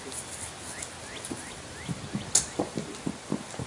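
A horse walking slowly on grass: soft, irregular hoof thuds, with one sharp click about two and a half seconds in. A few short rising chirps of small birds sound near the start.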